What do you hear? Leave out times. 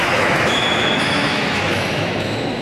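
Spectators clapping for a made free throw.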